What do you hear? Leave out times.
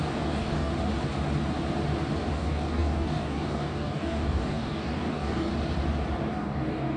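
Southern Shorthaul Railroad P-class diesel locomotives running steadily as the maintenance train moves along the platform road, a continuous low engine drone over rolling noise.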